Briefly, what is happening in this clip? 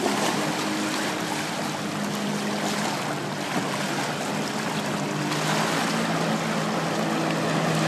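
Jet ski engines running out on the river, their drone shifting up and down in pitch. Under them is a steady wash of choppy water.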